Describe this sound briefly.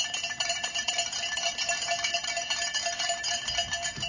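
A cowbell rung fast and steadily, in two spells.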